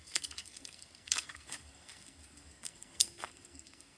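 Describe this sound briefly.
Irregular sharp snaps and crackles of dry twigs.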